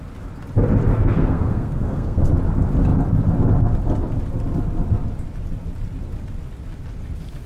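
Thunder: a low rumble that breaks into a loud crack about half a second in, swells again shortly after and then slowly rolls away.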